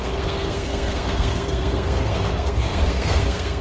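Cabin noise inside a moving city transit bus: a steady low engine and road rumble with a steady whine, and light clicking and rattling of the bus's fittings.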